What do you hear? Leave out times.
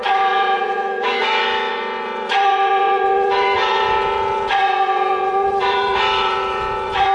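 Church bells ringing a peal, struck at an even pace, each stroke ringing on into the next over a steady hum.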